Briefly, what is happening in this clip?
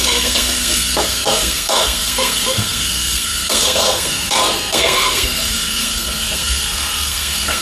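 Metal spatula scraping and knocking against a wok in irregular strokes, stir-frying in hot oil, with a steady sizzle underneath.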